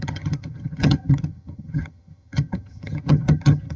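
Scattered small clicks and knocks of hands working at a car's plastic overhead dome light housing while the old bulb is being worked loose. The sharpest click comes about a second in, and two louder knocks follow a little after three seconds.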